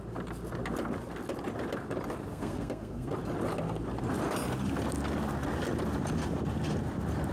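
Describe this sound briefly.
A vehicle engine runs steadily while the vehicle is moving, with wind buffeting the microphone and scattered knocks and rattles.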